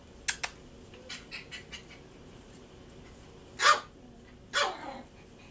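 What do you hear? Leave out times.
Young Shih Poo puppies yapping.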